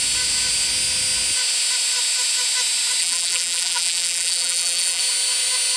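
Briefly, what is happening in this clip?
Dremel MultiPro variable-speed rotary tool running at a steady high whine, its cone-shaped ceramic bit texturing a basswood carving.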